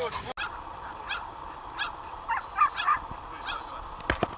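Black Russian Terrier barking repeatedly in short, high-pitched barks, roughly one every half second to second. Two dull thumps near the end.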